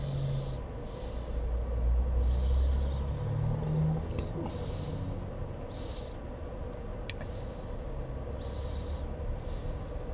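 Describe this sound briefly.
Steady whir of the GMC Sierra EV's air conditioning running in the cab during DC fast charging, with a steady hum and some low rumbling that swells and fades.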